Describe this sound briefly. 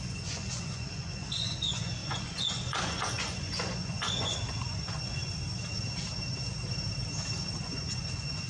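Steady high-pitched insect drone at two pitches over a low rumble, broken by three clusters of sharp clicks or taps.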